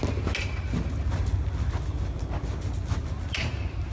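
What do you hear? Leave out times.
A person clicking their tongue to urge a horse on at the trot.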